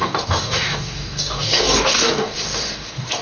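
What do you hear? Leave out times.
Eating by hand: fingers mixing rice and curry on steel plates, with small clicks and scrapes against the plates and chewing.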